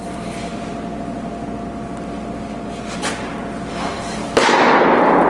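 A thrown baseball, a change-up, smacking into a catcher's mitt once about four and a half seconds in: a single sharp pop that rings on in a reverberant indoor batting cage. A faint steady hum runs underneath.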